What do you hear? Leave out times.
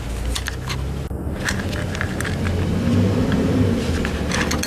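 ThinkPad T420 hard drive caddy being worked out of its bay.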